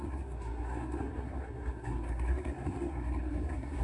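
Muscle car engine idling through its exhaust, recorded right at the tailpipes: a deep, steady rumble that holds even with no revving.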